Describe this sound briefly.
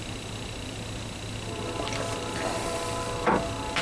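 A man sipping and swallowing stout from a glass, faintly, over a steady low room hum.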